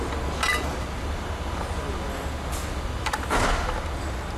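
Steady low rumble of a garbage truck engine, with two short clanks: one about half a second in, and a louder rattling one about three and a half seconds in.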